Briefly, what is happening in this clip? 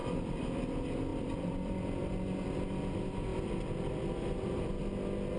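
Racing car's engine heard from inside its own cabin, running hard under load with its pitch climbing slowly.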